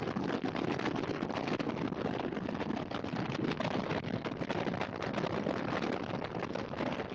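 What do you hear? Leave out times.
Steady, heavy wind rushing over the microphone of a camera mounted on a moving motorcycle at road speed, with the motorcycle's engine and tyre noise blended in underneath.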